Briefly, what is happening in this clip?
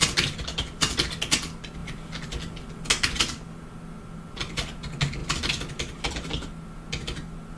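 Typing on a computer keyboard: bursts of quick key clicks with short pauses between them, over a faint steady hum.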